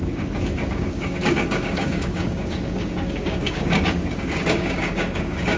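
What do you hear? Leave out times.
Heavy construction machinery engine running steadily.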